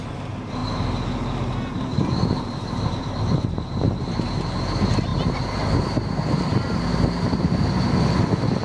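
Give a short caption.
Vintage open-cab fire truck driving along a street, heard from its open hose bed: steady engine and road noise.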